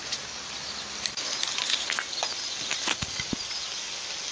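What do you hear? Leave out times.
Beef and mushrooms cooking on a charcoal grill.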